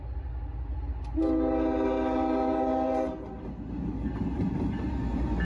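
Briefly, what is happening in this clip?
Norfolk Southern diesel freight locomotive's multi-chime air horn sounding at a grade crossing, a long blast, a short one and a long one.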